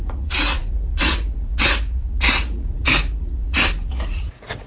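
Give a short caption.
Aerosol spray-paint can being shaken, its mixing ball rattling in quickening strokes.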